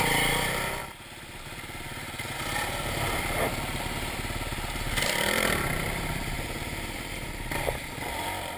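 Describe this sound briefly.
Dirt bike engines revving as riders pass close by one after another, the sound swelling and fading several times over a steady low engine rumble.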